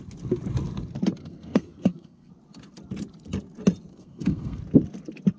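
Irregular light knocks and taps on an aluminium boat, a few of them sharper, thinning out near the end.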